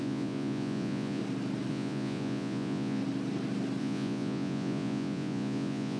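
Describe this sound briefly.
Motorboat engine running steadily under way, a low even drone, with the rush of the boat's churning wake.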